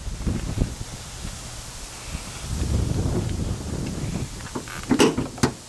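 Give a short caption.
Wind gusting on the microphone, with several clunks and knocks.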